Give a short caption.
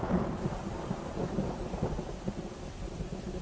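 Thunderclap with rain.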